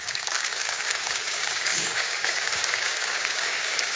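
Congregation applauding, a steady patter of many hands clapping.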